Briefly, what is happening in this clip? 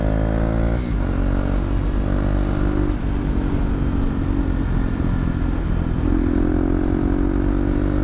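KTM 390 Duke's single-cylinder engine under way.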